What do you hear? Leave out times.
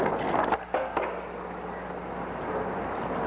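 Skateboard wheels rolling on pavement, picked up by an old camcorder microphone over a steady low electrical hum, with several sharp clacks where the sound suddenly drops or changes.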